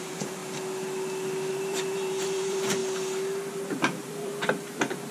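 Footsteps on paving, then keys and a lock clicking and rattling at a wooden shed door as it is unlocked, a handful of short sharp clicks. A steady faint hum runs underneath.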